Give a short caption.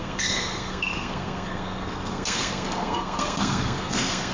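Badminton rally.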